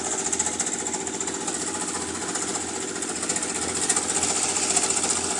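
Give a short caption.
Machinery on a concrete pour running steadily with a rattling, knocking engine note.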